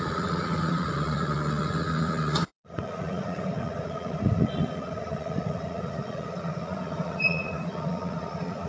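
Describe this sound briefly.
Hitachi Zaxis 210-5G excavator's diesel engine running as the machine travels on its freshly joined steel tracks.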